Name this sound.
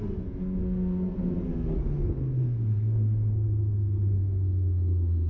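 car engine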